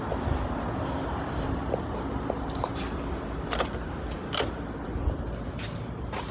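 Handling and walking noise on a hand-held phone: scattered light clicks and knocks over a low steady rumble, with one sharper click a little past halfway.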